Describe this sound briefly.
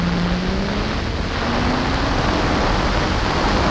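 Electric motor and propeller of a ParkZone Corsair RC model plane in flight, heard from a camera on the airframe, over a steady rush of wind on the microphone.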